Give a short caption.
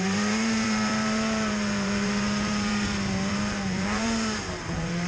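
Snowmobile engine idling steadily.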